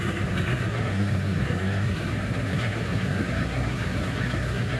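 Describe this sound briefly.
Cold start of a Ford Mondeo diesel engine after an injection pump repair, running on Chinese-made control valves in its Delphi injectors.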